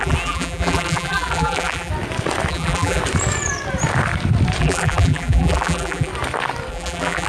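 Footsteps crunching unevenly on dry dirt ground, with a few bird chirps, one high falling chirp about halfway through.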